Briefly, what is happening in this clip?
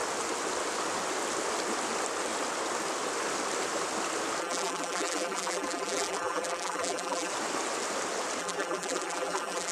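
Shallow stream running over and around rocks: a steady rush of flowing water.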